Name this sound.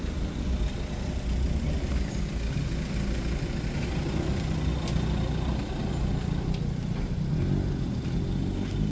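road traffic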